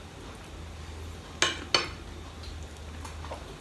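Metal fork and knife clinking against a plate while eating: two sharp clinks a third of a second apart, a little over one and a half seconds in, with a few faint ticks around them.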